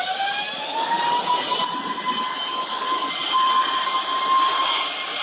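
Airbus A321neo's CFM LEAP-1A turbofan engines spooling up to takeoff power: a rising whine that levels off about half a second in and holds as a steady high whine over a jet rush.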